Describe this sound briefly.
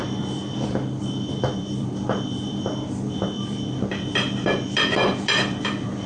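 Kitchen knife cutting through stacked, butter-brushed baklava pastry sheets in a glass pie dish: faint scattered clicks and crackles.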